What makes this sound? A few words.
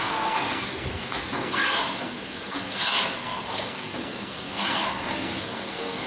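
frying pan stirring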